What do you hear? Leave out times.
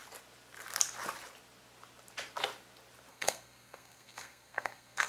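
Clear green slime being squeezed and kneaded by hand, giving irregular sticky clicks, pops and short crackles each time the fingers press in or pull away.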